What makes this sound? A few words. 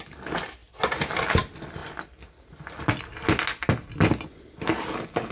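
chain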